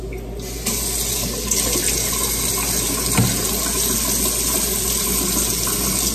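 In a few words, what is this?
water tap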